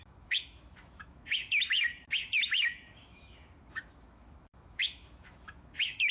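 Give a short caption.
Red-whiskered bulbul singing.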